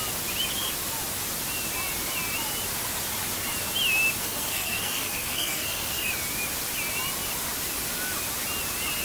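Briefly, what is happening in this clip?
A flock of sandpipers and plovers calling.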